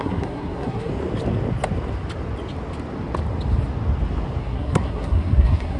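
Tennis rally on a hard court: sharp pops of racket strikes and ball bounces roughly every second and a half, the loudest about one and a half and four and a half seconds in, over a steady low rumble.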